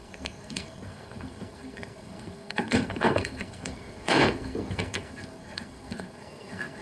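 Hard plastic parts of a vacuum cleaner's cable rewind reel clicking and knocking as they are handled and pressed together, with one loud sharp snap about four seconds in as a part seats.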